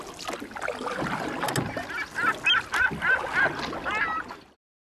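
Water and boat noise with a run of about eight short, repeated waterbird calls from about two seconds in. The sound cuts off suddenly near the end.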